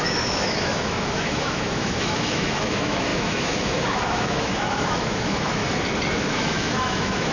Ascolto il tuo cuore, città. I listen to your heart, city. Several chapters **SCROLL DOWN FOR ALL RECORDINGS** - Wednesday evening with birds and swallows in the time of COVID19 Soundscape
"Wednesday evening with birds and swallows in the time of COVID19" Soundscape
Chapter LXXXIX of Ascolto il tuo cuore, città, I listen to your heart, city.
Wednesday, May 27th 2020. Fixed position on an internal terrace at San Salvario district Turin, seventy-eight days after (but day twenty-four of Phase II and day eleven of Phase IIB and day five of Phase IIC) of emergency disposition due to the epidemic of COVID19.
Start at 8:05 p.m. end at 8:52 p.m. duration of recording 46’38”
Torino, Piemonte, Italia, 27 May 2020, 20:05